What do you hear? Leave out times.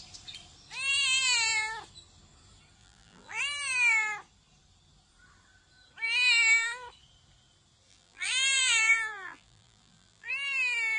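Domestic cat meowing over and over.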